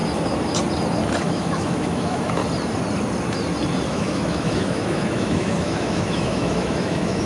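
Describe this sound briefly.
Outdoor ambience: a steady wash of background noise with faint, rapid high-pitched chirping and a few light ticks.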